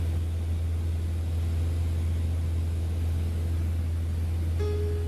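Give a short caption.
Cessna Cardinal's piston engine and propeller heard from inside the cabin in flight: a loud, steady, low drone with wind and airframe noise.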